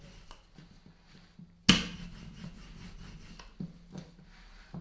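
Wooden rolling pin rolling pie-crust dough on a floured wooden board: soft repeated rubbing strokes, then a sharp wooden knock about two seconds in and a few lighter knocks after it.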